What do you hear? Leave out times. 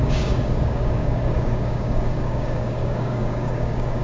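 Steady low hum under an even background hiss.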